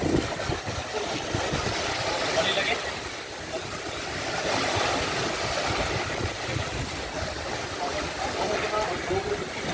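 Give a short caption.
Wind buffeting the microphone over small waves lapping on a sandy shore.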